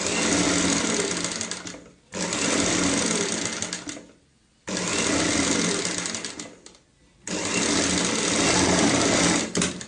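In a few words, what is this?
sewing machine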